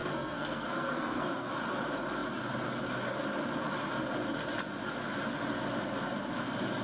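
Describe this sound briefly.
Busy street ambience: a crowd's mingled chatter over the steady noise of road traffic.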